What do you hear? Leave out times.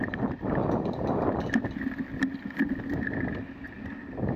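Bicycle ridden over a sandy, bumpy forest trail: tyre rumble and rattling of the bike and mounted camera, with many sharp clicks and wind on the microphone.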